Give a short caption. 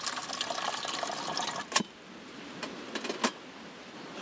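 A sharp click.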